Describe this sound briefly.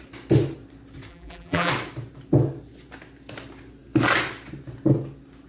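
Tarot cards being handled and laid out: about seven short papery swishes at irregular intervals, over a faint steady hum.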